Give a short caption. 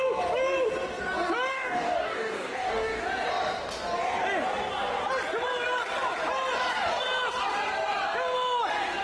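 Wrestling shoes squeaking on the mat again and again as the wrestlers scramble, in a short chirp after chirp, over voices echoing in a gym.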